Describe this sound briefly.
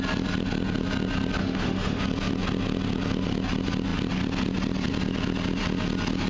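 1999 Honda Hornet 600's inline-four engine running through a Two Brothers Racing aftermarket exhaust.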